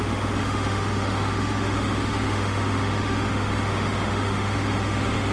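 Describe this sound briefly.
A heavy diesel engine idling steadily, with an even low hum that does not change.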